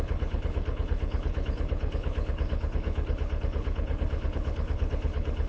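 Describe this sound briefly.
Narrowboat's inboard engine running steadily under way, a deep, even beat heard from on board.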